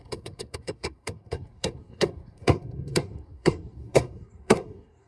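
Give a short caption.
Claw hammer striking the steel steering rod at the outboard's tilt tube to knock the old steering cable out.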